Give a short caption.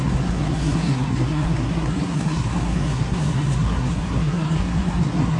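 Steady low hum with a hiss over it, even and unbroken throughout.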